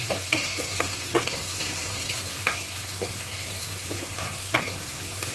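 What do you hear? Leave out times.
Sliced pork and onions sizzling as they sauté in their own rendered fat in a stainless steel pot, browning. A spatula stirring against the pot gives scattered clicks and scrapes over the steady sizzle.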